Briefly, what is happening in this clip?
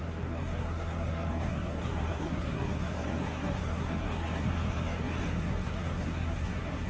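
Kioti compact tractor's diesel engine running steadily while driving, heard from the operator's seat, with a steady whine above the engine's low drone.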